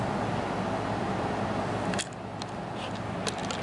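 Steady low hum and hiss that drops away about two seconds in, then a few sharp clicks and knocks of a handheld camera being handled.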